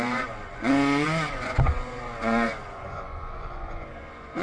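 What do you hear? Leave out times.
Two-stroke dirt bike engine being ridden hard.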